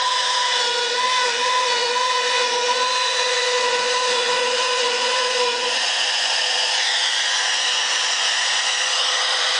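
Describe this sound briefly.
Handheld wood router running at speed while cutting a groove along an oak crossbow stock: a steady motor whine over the rasp of the bit in the wood.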